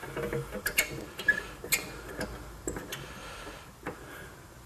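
Light, irregular clicks and ticks of a car antenna mast being threaded by hand into its base, metal catching on metal.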